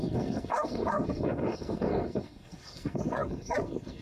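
Kelpie barking while working sheep: two pairs of short barks, the first about a second in and the second about three and a half seconds in.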